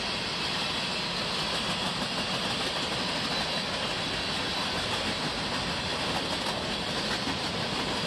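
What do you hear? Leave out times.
Freight train's covered hopper cars rolling past on steel rails: the loud, steady noise of the wheels on the track.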